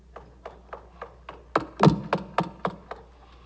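A rapid run of about a dozen knocks on wood, roughly four a second, like someone knocking at a door; one knock a little past halfway is louder than the rest.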